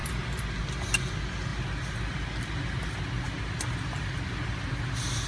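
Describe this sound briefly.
Steady low mechanical hum of the van's running engine, heard from inside the van.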